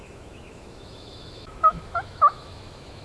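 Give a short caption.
Turkey calling.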